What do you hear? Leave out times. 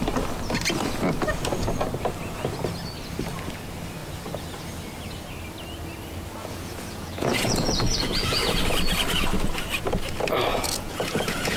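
Small birds singing in short, repeated falling phrases, over scattered knocks of fishing gear against a plastic kayak.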